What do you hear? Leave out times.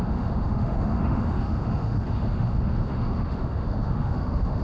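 Wind rushing over the microphone and small waves lapping against a kayak hull, with many faint bird chirps and a faint steady high whine.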